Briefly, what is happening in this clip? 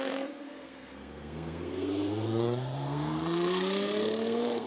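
Nissan GT-R R35 twin-turbo V6 engines accelerating hard as several cars pass one after another, pitch climbing through each gear and dropping sharply at every upshift.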